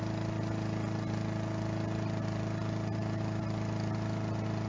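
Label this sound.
lawn mower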